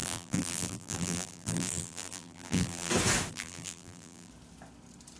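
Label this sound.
plastic wrap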